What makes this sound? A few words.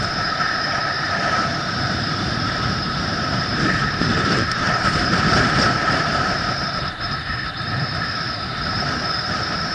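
skiing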